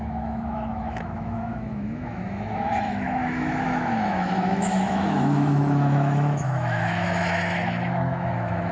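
Drift car engine revving up and down as the car slides, with tyres squealing; it grows louder about two and a half seconds in.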